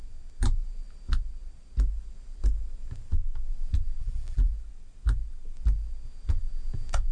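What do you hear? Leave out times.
Homemade fluffy slime squished in the hands.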